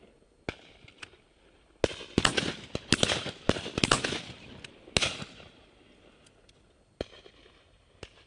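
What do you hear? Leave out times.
Shotguns firing from several guns along the line: scattered single shots and two dense volleys, each report echoing. The shots come far faster than one gun could fire them.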